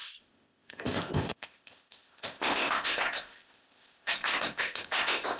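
A single click, then two quick runs of sharp taps, about seven a second, each lasting around a second.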